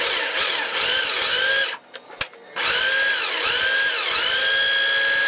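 Food processor motor pulsed in short bursts, each rising and falling in pitch, as it chops soaked sprouted seeds. After a brief pause about one and a half seconds in, it gives two more pulses and is then held on, running steadily.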